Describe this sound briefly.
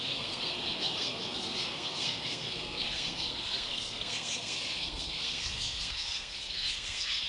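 A colony of cliff swallows chattering: many high calls overlapping without a break.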